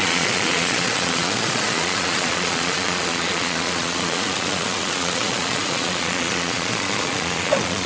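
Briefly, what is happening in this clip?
Cabin noise of a single-engine propeller airplane: a steady rushing noise from the piston engine and propeller.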